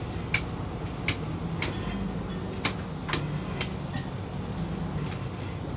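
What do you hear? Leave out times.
Fishing boat's engine and net-hauling machinery running with a steady low drone.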